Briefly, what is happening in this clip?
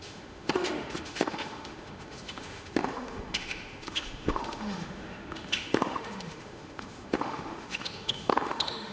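A tennis rally on a hard court.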